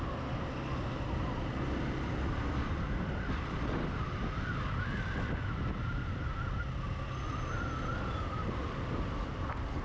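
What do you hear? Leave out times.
Motorcycle engine running while riding slowly in town traffic, with road and wind rumble.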